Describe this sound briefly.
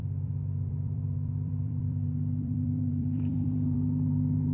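Truck engine and road noise heard from inside the cab.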